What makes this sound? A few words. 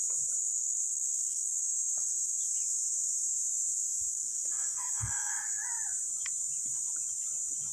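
rooster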